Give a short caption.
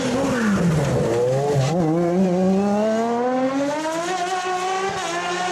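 Open-cockpit sports prototype race car engine at full hillclimb effort.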